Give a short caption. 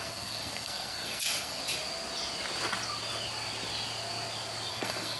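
A steady high-pitched insect drone with faint bird chirps, and a few light clicks and taps as a new diesel fuel filter cartridge is handled.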